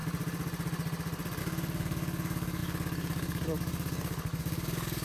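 Motorcycle engine idling steadily, a rapid even low pulsing.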